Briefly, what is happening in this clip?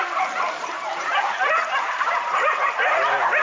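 A pack of boar-hunting dogs baying and yelping without a break, many voices overlapping in quick short cries.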